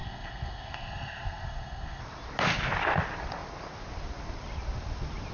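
A single sharp gunshot just before the middle, with weaker cracks trailing for about half a second after it.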